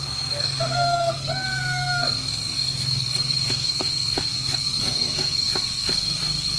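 Knife chopping vegetables on a cutting board, a run of quick chops about three a second. A chicken calls twice about a second in, over a steady high whine and a low hum.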